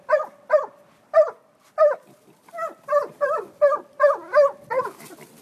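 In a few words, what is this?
dog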